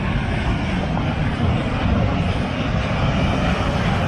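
Steady rushing of a waterfall, with wind rumbling on the microphone.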